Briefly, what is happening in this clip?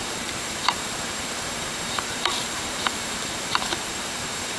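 Light, sharp plastic clicks and taps from injection-moulded model kit sprues being handled, about five in all.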